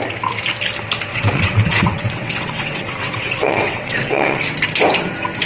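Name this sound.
sink washing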